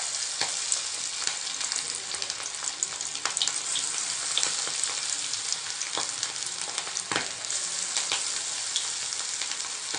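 Batter-coated prawns deep-frying in hot oil in a kadai: a steady sizzle with scattered sharp crackles and pops, one louder pop about seven seconds in.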